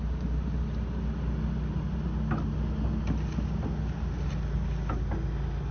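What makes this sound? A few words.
excavator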